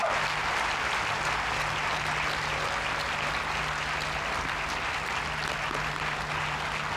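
Large grandstand crowd applauding steadily, with a few sharper single claps about five and a half seconds in.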